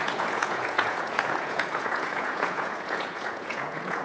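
Audience applauding, many hands clapping in a dense patter that slowly fades toward the end.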